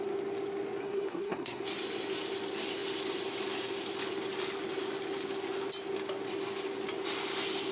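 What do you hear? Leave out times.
Beaten egg with chopped scallions sizzling as it fries in hot oil in a cast-iron skillet while it is stirred and scrambled.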